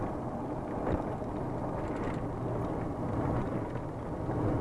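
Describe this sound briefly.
Steady road and engine noise of a vehicle driving along, with a few faint light knocks.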